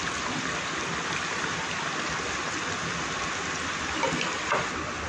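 Pumpkin manchurian balls deep-frying in hot oil in a kadhai: a steady sizzle, with a few small clicks near the end.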